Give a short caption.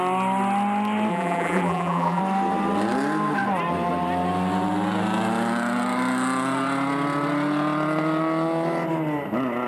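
Peugeot 205 race cars' engines revving hard at speed, more than one car on track at once. The pitch keeps climbing.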